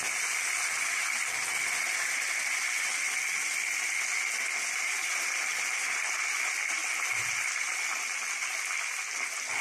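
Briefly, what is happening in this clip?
Fresh curry leaves sizzling in hot oil in the tempering for a curry.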